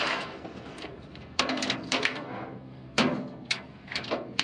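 Metal objects being shifted about on the wooden deck of a utility trailer: a scrape at first, then a string of sharp clanks and knocks.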